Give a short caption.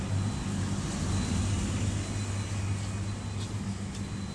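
Steady low hum over a hiss from a small shop's cooling machinery, its refrigerated display cases and air conditioning running.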